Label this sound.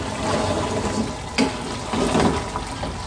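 stirring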